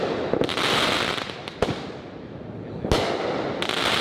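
Aerial fireworks going off: a few sharp bangs about a second apart, with stretches of crackling hiss from bursting, sparkling shells in between.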